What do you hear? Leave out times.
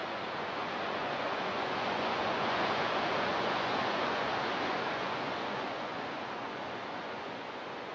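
Ocean surf washing into a sandy cove and breaking on rocks.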